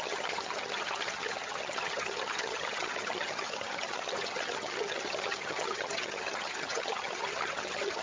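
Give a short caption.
Running water flowing steadily, like a stream, an even rushing noise with almost no deep sound and no change throughout.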